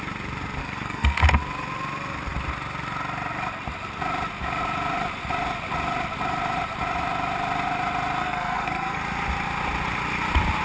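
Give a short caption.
Go-kart's small engine running, heard from on board as the kart drives the track.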